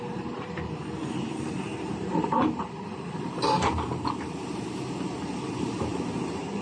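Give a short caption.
A crawler excavator's diesel engine runs steadily under hydraulic load. Its steel track clanks sharply several times as the derailed track is worked back onto the idler and rollers.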